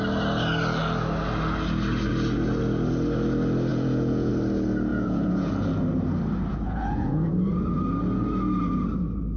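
A vehicle spinning donuts: its engine is held at high revs while the rear tyres squeal and screech against the pavement. Near the end the revs drop and climb again.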